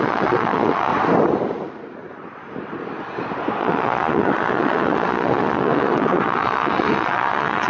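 Jet engines of a Boeing 737-300 freighter (CFM56-3 turbofans) running as the aircraft rolls along the runway after landing. The engine noise dips about one and a half seconds in, then builds again.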